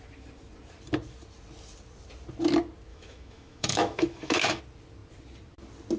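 Plastic lid and handle of an insulated hotpot being handled: a series of plastic clicks and knocks as the handle is lifted and the outer and inner lids are taken off. The loudest knocks come in a cluster about three and a half to four and a half seconds in.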